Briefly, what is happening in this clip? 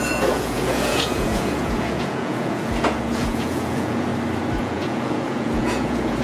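Steady loud noise of a working commercial kitchen.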